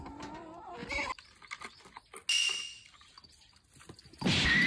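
Hens clucking in a chicken run, with two short, loud, sharp calls, one about two and a half seconds in and one about four and a half seconds in.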